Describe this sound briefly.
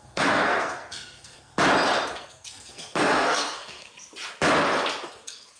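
Sledgehammer smashing ceramic floor tile.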